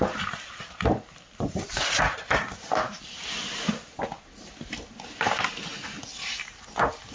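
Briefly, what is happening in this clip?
Soft paper rustles, swishes and light taps as a paperback picture book is opened and its pages are turned by hand.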